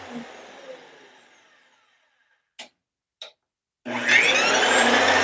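VEVOR 13-inch benchtop thickness planer's motor and cutterhead spinning down after switch-off, fading out over about two seconds. Two clicks follow as the controls are worked. Then the motor starts again, rising in pitch as it spins up, and runs loud and steady with no wood in it, which shows a difference in RPM between its speed settings.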